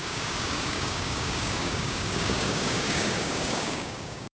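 Ocean waves washing on a shore, a steady rushing surf that swells a little in the middle and cuts off suddenly near the end.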